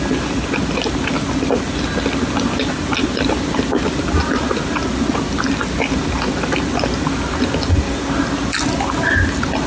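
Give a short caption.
A person chewing a mouthful of pizza with the mouth closed: soft, scattered mouth clicks and smacks over a faint steady hum.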